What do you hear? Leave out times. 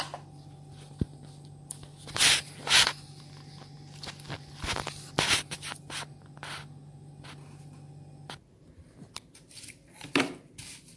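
A knife prying and scraping coconut meat out of the inside of the shell: irregular cracks, scrapes and crunches.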